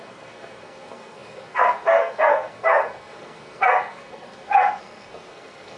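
A dog giving six short barks, four in quick succession and then two more about a second apart.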